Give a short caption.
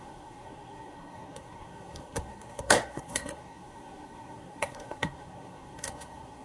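Spring-loaded impact punch-down tool with a 110 blade on its high setting, snapping as it seats and trims Cat5e conductors into the 110 slots of a network patch panel.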